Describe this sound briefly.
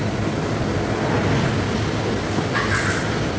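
Steady low machinery hum from processing-room equipment, with a few short, high-pitched clinks scattered through it.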